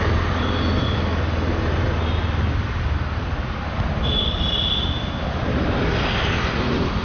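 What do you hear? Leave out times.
Busy city street traffic, mostly motorbikes and scooters running close by, with vehicle horns honking several times.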